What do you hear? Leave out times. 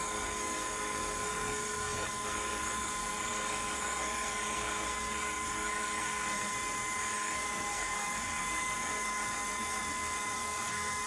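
Small CNC router spindle running with a steady high-pitched whine as its bit carves white polystyrene foam.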